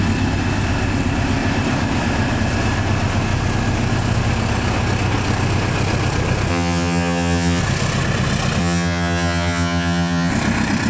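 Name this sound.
diesel locomotive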